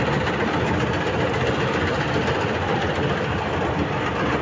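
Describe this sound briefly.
Combine harvester running steadily under load while cutting and threshing paddy, its engine and machinery heard close up from the operator's platform.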